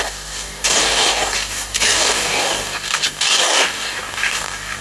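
Dry, loose soil being dug and scraped away by hand in short, uneven scraping strokes.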